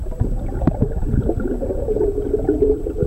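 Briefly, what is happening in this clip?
Underwater sound of a swimmer moving through a lake: a low steady rumble with scattered clicks, and several bursts of bubbling gurgle.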